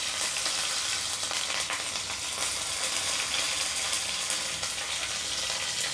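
Curry leaves sizzling in hot coconut oil with popped mustard seeds in a kadai, a steady sizzle with scattered small crackles: the tempering for a curry.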